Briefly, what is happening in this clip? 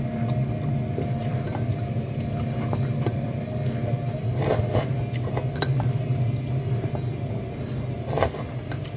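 Wooden chopsticks clicking against a ceramic noodle bowl a handful of times while noodles are eaten, over a steady low hum.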